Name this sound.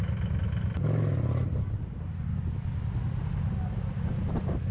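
motorcycle engine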